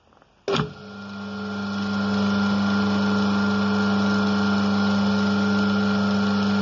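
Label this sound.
electric motor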